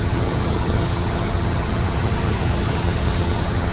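Steady low electrical mains hum, unchanging throughout.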